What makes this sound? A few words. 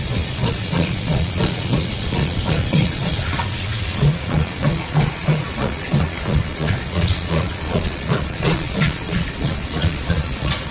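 fish scaling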